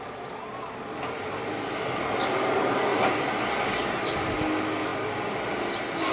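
Heavy engine rumble at a distance, swelling over a couple of seconds and easing off again, with a few faint short high chirps now and then.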